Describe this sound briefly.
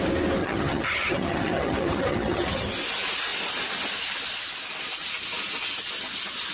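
Plasma cutter cutting sheet steel: a steady hiss of the arc and air jet.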